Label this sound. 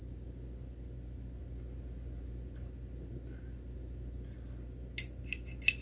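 camshaft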